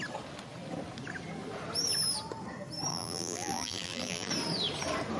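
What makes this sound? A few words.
macaque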